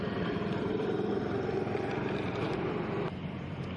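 A motor vehicle engine running close by, a steady pulsing drone that drops away a little over three seconds in.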